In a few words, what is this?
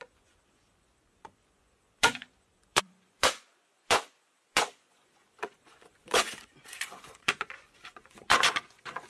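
mallet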